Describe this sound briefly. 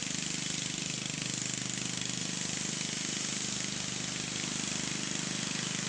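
Small engine of a riding lawn mower running steadily as it drives across a field towing a small cart, growing gradually louder as it comes closer.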